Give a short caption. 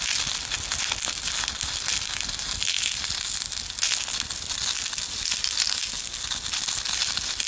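Twig fire burning in a Firebox stove, crackling with irregular sharp pops over a steady hiss.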